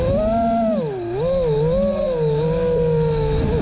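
FPV quadcopter motors and propellers heard through the onboard camera, their pitch wavering up and down with the throttle. The sound cuts off near the end as the quad crashes into the grass.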